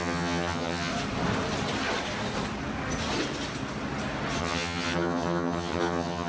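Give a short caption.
Steady rushing noise of a large shophouse fire being doused with a fire hose's water spray.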